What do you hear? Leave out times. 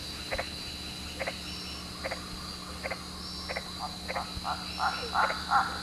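Frogs calling.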